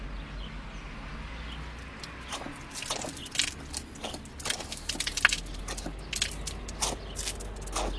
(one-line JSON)
{"title": "Chef Lieu, Aillon-le-Jeune, France - Robinet", "date": "2015-07-07 18:00:00", "description": "Jour de canicule à Aillon-le-jeune le goudron de la route est fondu. Bruits de robinet du bassin public.", "latitude": "45.62", "longitude": "6.08", "altitude": "898", "timezone": "Europe/Paris"}